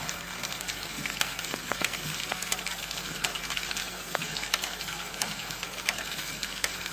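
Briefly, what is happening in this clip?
LEGO Great Ball Contraption running: small plastic balls clicking and rattling through the modules at irregular moments, over a steady mechanical whir of the motors and a steady hiss.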